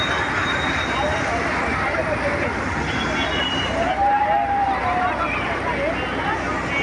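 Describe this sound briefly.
Steady, loud fairground din: amusement rides running and a crowd, with a few voices calling out.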